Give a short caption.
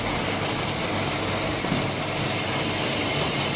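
Metal-swarf briquetting line running: a steady, dense rattle of steel chips moving over a vibrating feeder chute, over continuous machinery hum.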